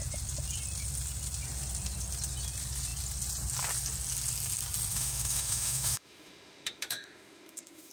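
A portable campfire burning with a steady hiss, with wind rumbling on the microphone; it cuts off suddenly about six seconds in.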